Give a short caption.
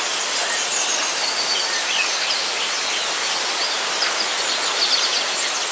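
Countryside ambience.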